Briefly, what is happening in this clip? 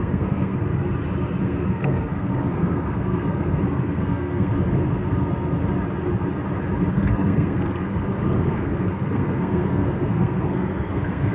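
Steady low road and engine noise heard inside a car's cabin at expressway speed, an even rumble with no change in pitch or level.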